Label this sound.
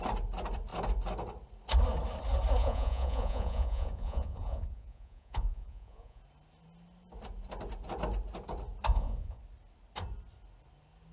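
engine cranking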